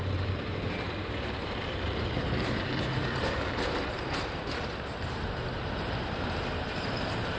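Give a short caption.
Märklin tinplate O-scale toy trains running on metal track: a steady running noise from the tin wheels and motor.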